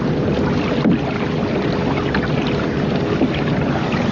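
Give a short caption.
Kayak on the water: steady wind noise on the microphone and water against the hull.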